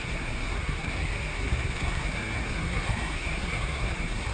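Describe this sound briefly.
Wind buffeting an action camera's microphone.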